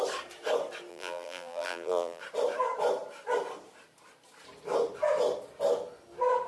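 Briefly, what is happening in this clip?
Dogs barking over and over in quick volleys, with a few short lulls.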